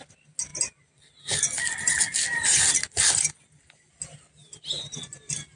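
A blade scraping and slicing through the skin of a raw kanda tuber in quick strokes, thickest in the middle, followed by scattered lighter clicks. Glass bangles clink now and then.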